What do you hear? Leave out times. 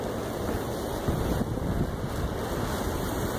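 Wind blowing across the camera microphone.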